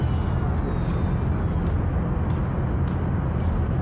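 A steady low rumble, with the thin whine of an RC float plane's motor falling in pitch and fading out in the first second or two.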